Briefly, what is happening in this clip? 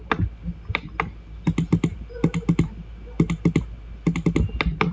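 Computer mouse and keyboard clicking in quick, irregular clusters while trimming lines in a CAD drawing.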